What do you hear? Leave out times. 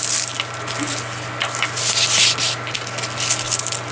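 Hands rubbing and pressing the plastic film on a diamond painting canvas, with irregular crinkling and rustling as the canvas is shifted and turned on the table.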